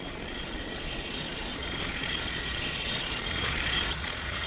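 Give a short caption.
Outdoor bush ambience: a steady hiss with scattered rustles and clicks.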